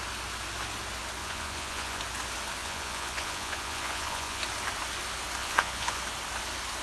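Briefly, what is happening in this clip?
Swollen river rushing steadily over rocks.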